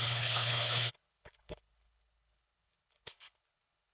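Cordless drill with a countersink bit running in a short burst of about a second, countersinking the rivet hole in a beech-wood screwdriver handle scale. About three seconds in come two light clicks.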